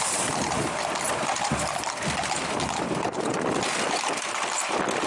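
Hooves of a pair of horses clip-clopping on a concrete road as they pull a horse-drawn fire engine past at a walk.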